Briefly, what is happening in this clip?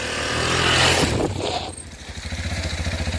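A vehicle driving.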